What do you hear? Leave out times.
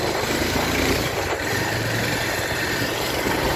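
Steady engine and road noise from a vehicle on the move.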